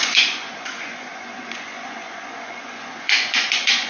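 Tarot cards being handled on a table: a few short clicks and card slides at the start, then a quick run of about four more clicks near the end.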